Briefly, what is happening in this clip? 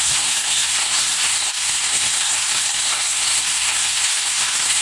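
Tofu frying in hot oil in a wok: a steady sizzle as a metal spatula stirs the pieces.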